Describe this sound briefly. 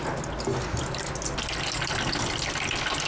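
Melted ghee butter being strained through a paper-towel-lined mesh strainer, trickling and dripping into a stainless steel tray.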